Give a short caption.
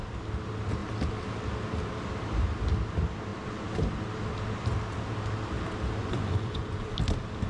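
Surfskate on Carver CX trucks rolling and carving back and forth across a plywood mini ramp: a steady low rolling noise from the wheels on the wood, with occasional sharp clicks and knocks from the board.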